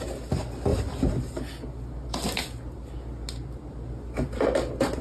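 Scattered light knocks and clicks of plastic cabinet panels and a hand screwdriver being handled during flat-pack assembly, a few spread through the first half and a quick cluster near the end.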